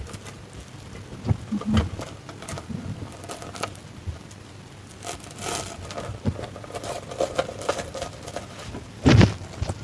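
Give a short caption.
Hands handling a small rubber handbag and its metal chain strap while threading the chain onto it: faint rustles and light clinks.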